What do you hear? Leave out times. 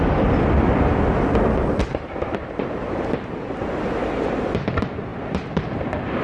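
Aerial fireworks shells bursting.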